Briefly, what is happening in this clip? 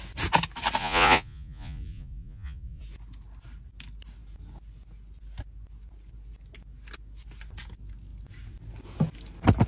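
Hands handling food on a metal serving platter: scraping and small clicks as roast meat is pulled apart over rice.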